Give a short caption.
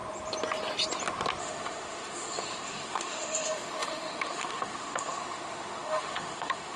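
Irregular sharp taps and ticks, a dozen or more spread unevenly, over a faint steady hum, with a few short high bird chirps.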